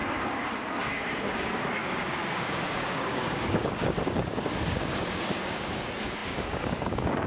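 Boeing 787-8 Dreamliner's Rolls-Royce Trent 1000 jet engines passing low overhead on landing approach: a loud, steady rush of engine noise, loudest about midway as the aircraft goes over. Wind buffets the microphone with low rumbles in the second half.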